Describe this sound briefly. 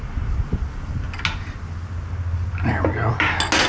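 Metal drill press parts and tools clinking as they are handled: a few scattered light clicks.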